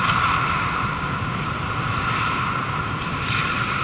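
Indoor ice hockey rink ambience: a steady noisy hum of the arena with faint skate and stick sounds, and two light clicks, one just after the start and one near the end.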